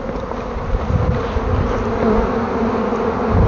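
Honeybees buzzing in flight around the hive entrances, a steady hum of many bees together. It is the busy sound of colonies working hard.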